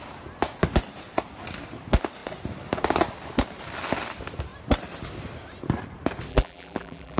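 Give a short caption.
Consumer fireworks launched from the ground going off in an irregular run of sharp cracks and bangs.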